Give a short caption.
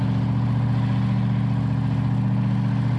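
Holden VL Commodore V8 held at high revs through a burnout, its exhaust note loud and steady.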